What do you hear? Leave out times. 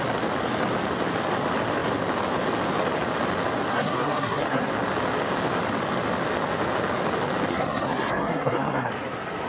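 Helicopter in flight heard from inside the cabin.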